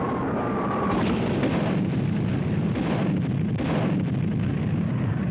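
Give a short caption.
Military jet noise.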